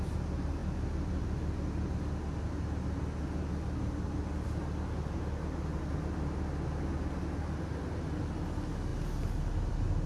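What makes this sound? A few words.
machinery hum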